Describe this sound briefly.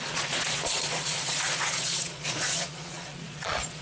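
Dry boilie base mix being rubbed through a sieve in repeated gritty scraping strokes, sifting out the coarse grains, with a couple of sharp knocks along the way.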